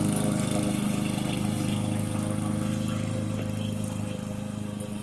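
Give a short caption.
Gas walk-behind lawn mower engine running steadily, growing fainter as the mower is pushed away across the lawn.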